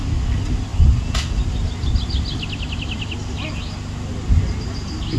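Wind rumbling on the microphone in an open field, with a small bird's quick trill of rapid, slightly falling chirps a couple of seconds in and again near the end, and one sharp click about one and a half seconds in.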